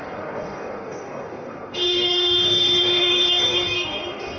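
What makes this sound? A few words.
buzzer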